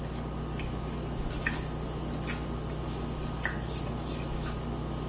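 A man chewing a bite of a breaded chicken sandwich, with a few faint, soft mouth clicks over a steady low hum.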